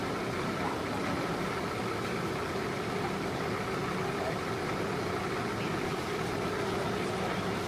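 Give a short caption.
An engine idling steadily, with an even drone and no change in speed.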